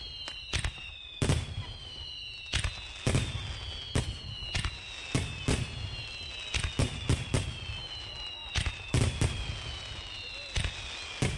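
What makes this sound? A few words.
fireworks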